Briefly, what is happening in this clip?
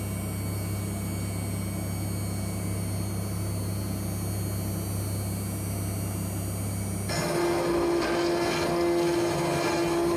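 Mechmate CNC router's spindle milling S355MC steel plate with an endmill: a steady whine over harsh cutting noise.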